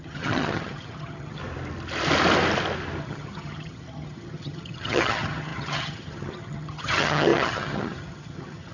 Soundscapes > Nature
Corfu - Boukari Beach - Waves Lapping Pebbles
Field-recording made in Corfu on an iPhone SE in the summer of 2025.
pebbles, water, beach, ocean, lapping, waves, fieldrecording, shore, sea, corfu